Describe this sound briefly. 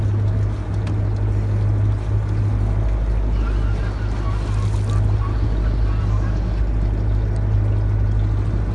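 Boat's engine running steadily, a deep, unchanging hum.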